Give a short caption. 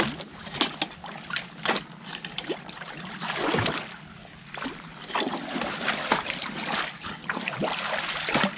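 Creek water splashing and sloshing in repeated, irregular bursts as sticks and mud are pulled out of a beaver dam.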